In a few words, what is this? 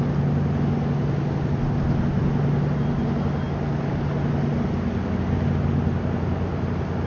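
boat engine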